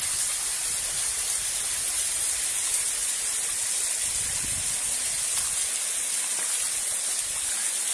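Steady rush of a flowing mountain river, with a couple of brief low rumbles on the microphone near the start and around four and a half seconds in.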